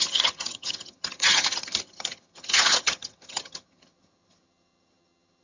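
A foil trading-card pack of 2021 Panini Chronicles Football being torn open by hand, its wrapper crinkling and ripping in a quick string of rustles that stop about four seconds in.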